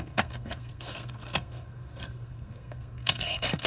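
Makita 18V cordless driver working a cross-head screw on a motorcycle's air filter cover: quick clicks and rattles of the bit in the screw head early on, then a short burst of the driver running with a high motor whine near the end. A steady low drone of a neighbour's string trimmer runs underneath.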